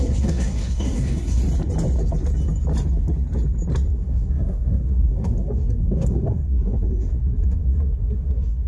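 Fiat Seicento rolling slowly over a bridge deck of loose wooden boards, heard from inside the cabin: a steady low engine drone under the clatter of the planks, with several sharp knocks as the tyres hit boards.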